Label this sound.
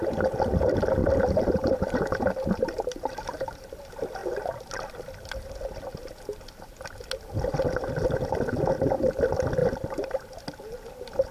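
water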